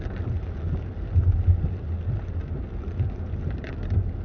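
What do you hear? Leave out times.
Steady low road rumble heard inside a car driving in heavy rain, with the hiss of rain and wet tyres on the road, and a few brief swishes along the way.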